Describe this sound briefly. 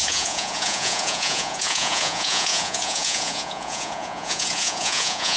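Film strip being handled: dense, irregular crackling and rustling.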